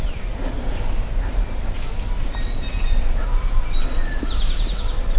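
Songbirds calling in woodland, with a short fast trill about four and a half seconds in, over a steady low rumble.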